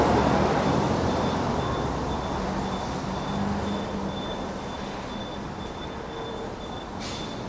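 City street traffic noise: a motor vehicle passing close at the start and fading away, leaving a steady low hum of traffic.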